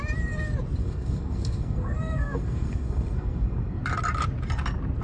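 Black-and-white domestic cat meowing twice, each meow about half a second long, rising then falling in pitch. About four seconds in there is a brief scuffling noise.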